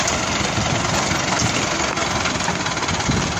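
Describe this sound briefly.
Engine of a Kia light flatbed truck running as the truck moves slowly along a gravel track, a steady sound at an even level.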